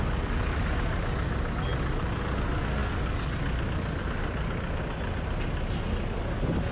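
Street traffic at close range: car engines running as taxis and cars crawl past, a steady low rumble under the general street noise.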